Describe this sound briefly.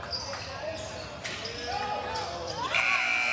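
Basketball game in a gym: a ball bouncing on the hardwood under shouting player and crowd voices.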